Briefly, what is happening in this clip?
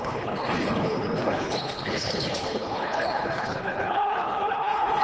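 Basketball game play in a large echoing gym: the ball bouncing on the wooden court and players and coaches shouting to one another, on and off throughout.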